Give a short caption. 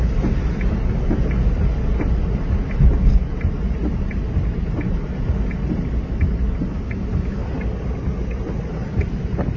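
A car driving through heavy rain, heard from inside the cabin: a steady low rumble of the car and its tyres on the wet, flooded road, with faint scattered ticks of rain.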